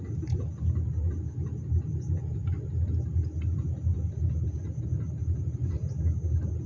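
A low, steady rumble that holds at an even level throughout.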